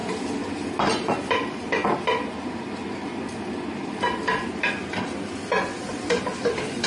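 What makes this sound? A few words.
sautéing food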